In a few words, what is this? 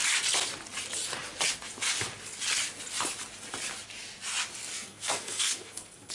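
rustling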